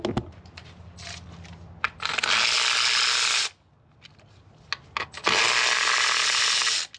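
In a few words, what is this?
air blowgun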